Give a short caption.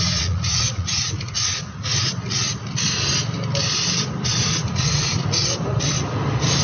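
Aerosol can of Samurai metallic silver spray paint hissing in quick, repeated bursts as it is sprayed onto an alloy wheel, over a steady low rumble.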